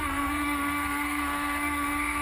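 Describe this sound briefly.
Two-stroke nitro glow engine of a radio-controlled boat running at high revs, heard from a camera mounted on the hull.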